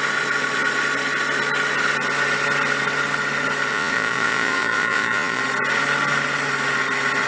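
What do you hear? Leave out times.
Electric countertop blender running steadily, grinding a salsa of roasted tomatoes, tomatillos, dried chiles and garlic.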